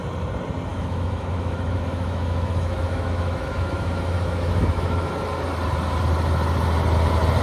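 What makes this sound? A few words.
diesel truck engine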